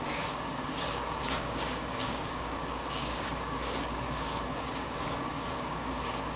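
Fingers rubbing shaving foam over the face: faint brushing strokes, about two a second, over a low steady hiss, thinning out near the end.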